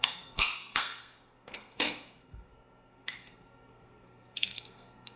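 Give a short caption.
Spoons striking a steamed mud crab's hard shell to crack it open: a series of sharp cracks and knocks.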